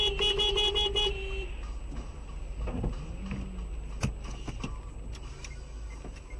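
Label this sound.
car horn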